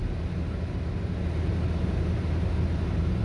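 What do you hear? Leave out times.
Steady low rumble of a car's engine and tyres heard from inside the cabin while cruising on a highway.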